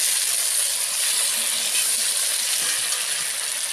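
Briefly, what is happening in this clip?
Pigeon meat and masala sizzling in hot oil in a black kadhai as a metal spatula stirs and scrapes it, bhuna-frying the curry base.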